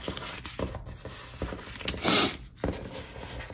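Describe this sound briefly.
Paper sticker sheets being gathered and stacked by hand: the rustle and slide of small card-stock sheets, with scattered light taps on a tabletop.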